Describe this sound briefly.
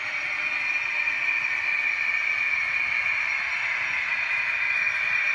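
H0-scale model train running along the track: a steady whirring of the locomotive's small electric motor and the wheels on the rails, growing a little louder as it comes closer.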